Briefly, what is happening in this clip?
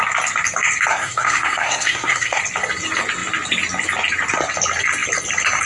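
Swiftlets twittering and clicking continuously, a dense, steady chatter of many short high chirps.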